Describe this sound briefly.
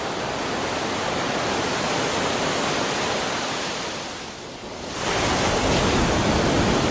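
Ocean surf: a steady wash of waves.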